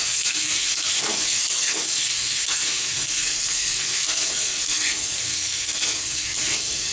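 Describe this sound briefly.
Whole boiled baby potatoes frying in hot oil with cumin seeds in a metal kadai, sizzling steadily.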